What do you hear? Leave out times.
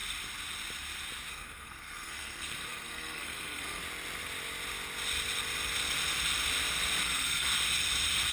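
Trials motorcycle engine revving up and down in quick bursts while it picks its way up a rocky stream bed, with knocks from the rocks.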